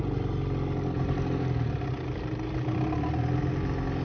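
Mercury Merc 110 two-stroke outboard motor idling steadily just after a pull start, with the choke being turned off while it warms up.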